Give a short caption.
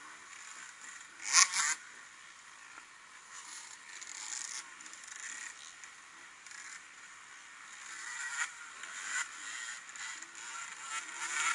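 Engines of race vehicles on the circuit running at a distance, high-pitched.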